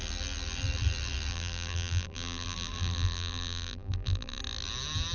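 Saracen fly reel ratcheting rapidly as line is wound on and pulled off while a hooked salmon is played.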